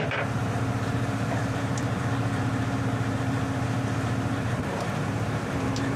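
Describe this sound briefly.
Engine of a wooden seine boat running steadily, a constant low hum heard from the open deck.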